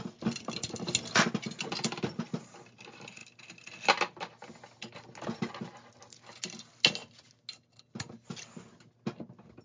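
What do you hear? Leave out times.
Steel chain links jangling and clinking against a metal vise and hand tools as the chain is handled, with irregular sharp metallic clicks and clanks.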